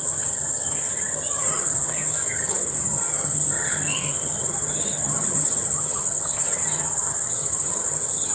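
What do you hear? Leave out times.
Steady, high-pitched insect chorus over farm fields.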